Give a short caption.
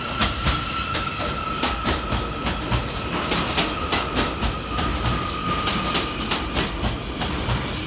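R179 subway train pulling into an elevated station, its wheels clacking over the rail joints, with a high whine that slowly falls in pitch.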